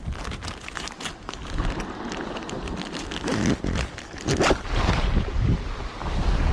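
Rustling and small clicks of hands rummaging through a tackle bag. From about four and a half seconds in, wind buffets the microphone in a loud low rumble, with surf behind it.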